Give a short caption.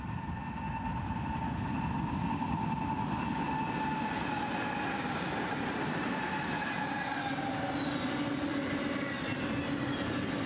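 BNSF freight train passing close by.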